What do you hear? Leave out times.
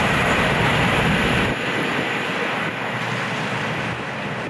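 A train passing at speed.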